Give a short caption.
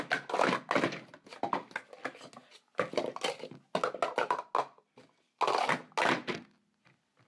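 Plastic Speed Stacks cups being stacked up and down fast on a stack mat: dense runs of clacking cup on cup.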